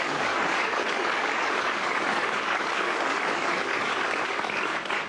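Studio audience applauding, a steady clatter of many hands that dies away near the end.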